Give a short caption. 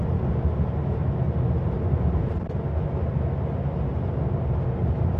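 Kenworth W900L semi truck's diesel engine running on the highway, a steady low drone with road noise.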